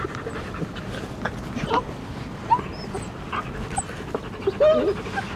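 Afghan hound puppies giving short, scattered squeaks and whimpers while they play, one longer curving squeal about four and a half seconds in.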